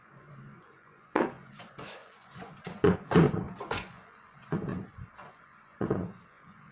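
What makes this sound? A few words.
circuit board handling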